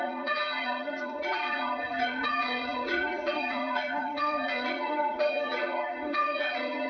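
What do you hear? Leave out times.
Church bells pealing: several bells struck over and over, their ringing tones overlapping in a continuous peal.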